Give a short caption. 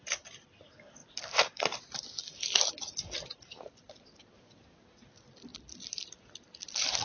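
Foil wrapper being peeled off a Kinder Surprise chocolate egg: crinkling and tearing in several short bursts.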